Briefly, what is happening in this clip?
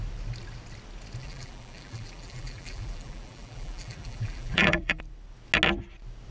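Muffled knocks and bumps on a kayak over a low rumble, heard through a sealed waterproof camera housing.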